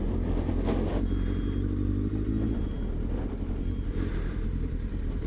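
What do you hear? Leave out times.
1999 Yamaha FZS600 Fazer's inline-four engine running steadily under way.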